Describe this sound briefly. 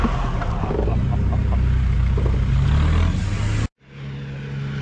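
Off-road 4x4 engines revving up and down as they drive through mud, the pitch rising and falling again and again.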